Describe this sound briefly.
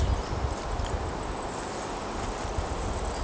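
Thin, very high songbird chirps and a rapid trill, repeated.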